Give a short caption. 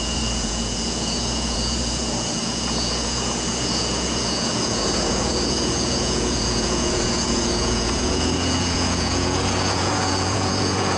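Night insect chorus of crickets and other insects, trilling steadily at two high pitches.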